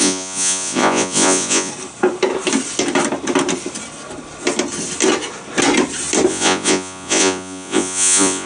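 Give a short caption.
Reese Universal contact grill being handled: its lid is lifted and set on the hinge brackets, giving irregular clicks, knocks and rubbing of metal and plastic parts.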